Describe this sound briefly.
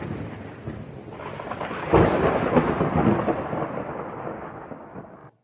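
Thunder: a rumble dying away from a clap just before.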